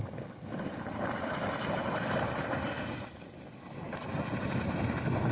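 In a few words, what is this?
wind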